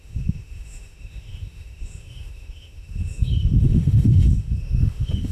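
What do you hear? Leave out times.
Crickets chirping at night.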